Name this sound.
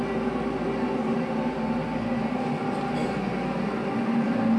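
spray gun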